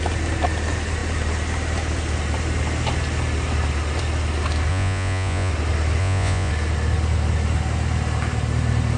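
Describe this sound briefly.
2008 Pontiac G8 GT's 6.0-litre L76 V8 idling steadily through a Magnaflow cat-back exhaust with a low, even tone and no revving.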